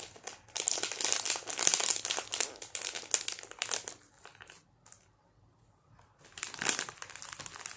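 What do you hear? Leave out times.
ASMR triggers made close to the microphone: crisp crinkling and scratching in bouts.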